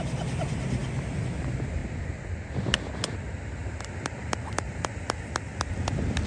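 Snowstorm wind rumbling steadily on the microphone. In the middle there is a run of about ten sharp clicks, several of them about four a second.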